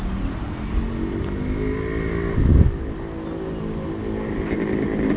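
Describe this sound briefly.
A motor vehicle's engine running nearby.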